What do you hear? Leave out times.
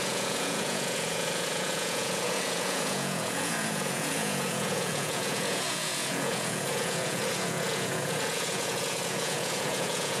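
Small modified four-stroke 120cc underbone motorcycle engines running at the drag-race start line, their pitch rising and falling as the throttles are blipped.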